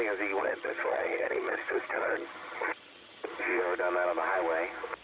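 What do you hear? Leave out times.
A voice heard over a narrow-band radio link, thin-sounding, in two transmissions that start and stop abruptly with a short gap between them.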